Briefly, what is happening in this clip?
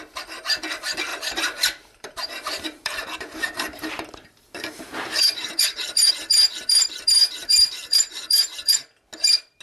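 Hand file stroking back and forth across a half-inch square steel bar clamped in a vise, taking off the burr left by chisel-splitting the bar.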